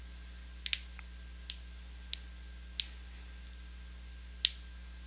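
Six short, sharp clicks at irregular intervals, the first two close together about a second in, over a low steady hum.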